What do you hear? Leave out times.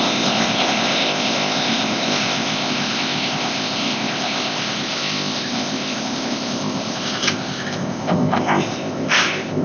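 Kitchen work sounds over a steady background hum.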